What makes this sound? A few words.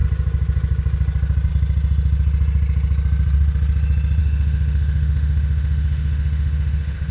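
motorcycle engine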